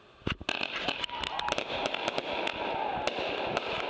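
Fireworks going off: a fast, irregular string of sharp bangs and crackles that starts suddenly about half a second in and keeps on.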